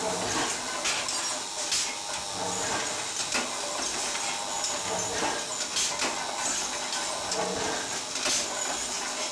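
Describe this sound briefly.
Steel billets clanking and knocking as they are fed through an induction billet heater and drop down its chute.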